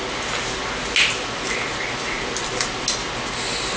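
A sharp plastic click about a second in, then two fainter clicks near the end: the cap being put back on a plastic lemon-juice squeeze bottle.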